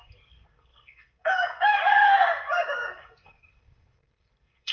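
A rooster crowing once: a single wavering call of about two seconds. A short sharp squeak comes near the end.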